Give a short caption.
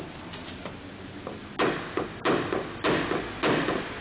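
Small hammer knocking on a car's sheet-metal roof panel over a support block held underneath, working a dent out. It starts with a few light taps.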